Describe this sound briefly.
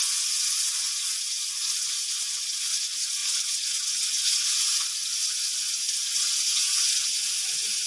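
Pieces of catla fish frying in hot oil, a steady sizzle.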